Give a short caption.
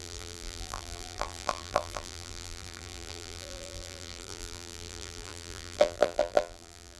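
Diced bell peppers and onion sizzling in hot melted butter and oil in a frying pan while being stirred with a wooden spoon.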